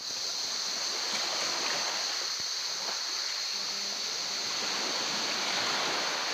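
Small waves lapping and washing against a sandy bank and tree roots, a steady rushing wash of water. A steady high-pitched drone sits above it.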